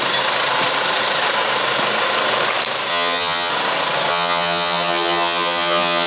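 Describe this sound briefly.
Farm tractor engine running steadily while it powers a forwarder trailer's hydraulic log loader, with a whine that rises and falls as the crane works.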